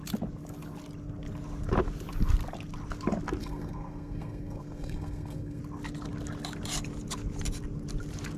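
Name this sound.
boat engine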